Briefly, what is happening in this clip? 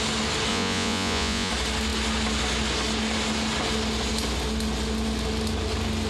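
Steady industrial machinery drone: a deep rumble under a constant low hum and a wash of mechanical noise, heavy workshop machinery running without pause.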